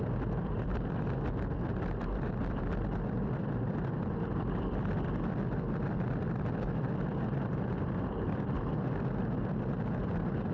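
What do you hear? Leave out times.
Longboard wheels rolling over pavement: a steady, loud rumble with a grainy texture that does not let up.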